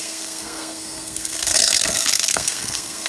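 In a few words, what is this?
vacuum cleaner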